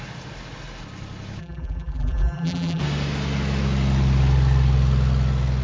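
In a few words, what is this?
engine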